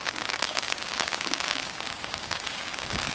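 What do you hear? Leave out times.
Steady rain falling on standing floodwater and wet grass.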